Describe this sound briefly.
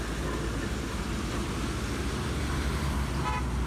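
Heavy road traffic passing close by: trucks and cars driving on an unpaved road.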